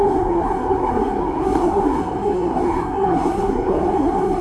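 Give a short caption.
Subway train running over the rails in a tunnel.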